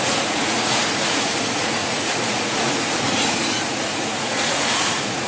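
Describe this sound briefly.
Large steel gate being moved slowly, its metal running gear grinding and squealing in a steady rough rumble with a few louder scrapes.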